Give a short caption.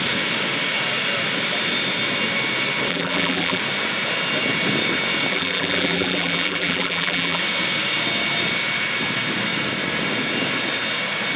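Steady whine of an aircraft turbine: several high tones held evenly, over an uneven low rumble.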